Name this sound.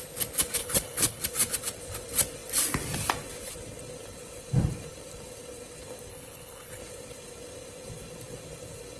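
spoon stirring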